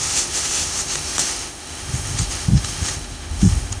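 Gloved hands pulling back sweet potato vines and scraping through wood-chip mulch and soil: faint rustling and scraping, with one sharp click about one and a half seconds in and several low thumps in the second half.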